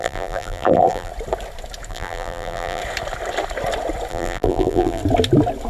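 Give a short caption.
Underwater water noise heard through a GoPro's waterproof housing.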